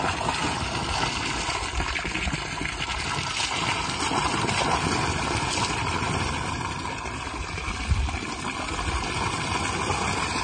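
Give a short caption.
Water pouring steadily from the open end of an irrigation pipe and splashing onto grass, with a plastic bottle held in the stream being filled.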